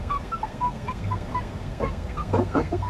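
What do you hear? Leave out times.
A flock of chickens making soft, short clucking calls close by.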